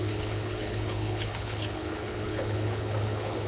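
Onion, garlic, ginger and spices frying gently in a stainless steel pot, a faint steady sizzle over a constant low hum, with a few light ticks.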